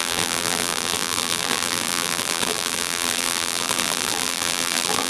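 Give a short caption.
Chopped garlic and other aromatics frying in oil in a pan, a steady sizzle with a few sharp clicks of a utensil against the pan.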